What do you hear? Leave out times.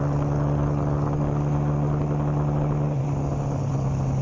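Motorcycle engine running at a steady cruising speed, its pitch holding even, with wind rushing past the microphone.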